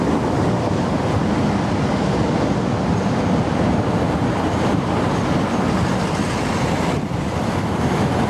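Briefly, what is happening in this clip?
Lisbon electric street tram running on its street rails: a steady, loud rumble and rattle of wheels on track.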